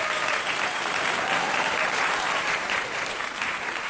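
Audience applause: dense, steady clapping from many hands.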